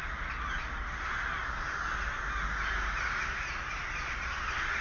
Cukrovarská, Rimavská Sobota, Slovensko - Near the Golden Park Casino
28 December 2020, 14:47